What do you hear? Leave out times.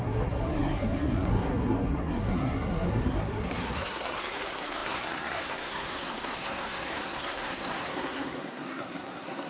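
Motorboats running at high speed over open water: engine drone mixed with wind and the rush of water and spray.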